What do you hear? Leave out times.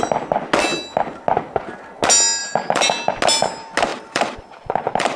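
Rapid pistol fire: a long string of shots, many in quick pairs.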